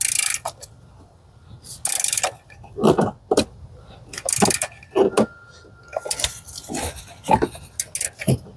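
Ratchet with a 12 mm socket tightening a bolt on the ignition coil bracket: four short bursts of fast clicking from the pawl on the back-swings, with scattered metal knocks and taps from the tool between them. The bolt is going in stiffly.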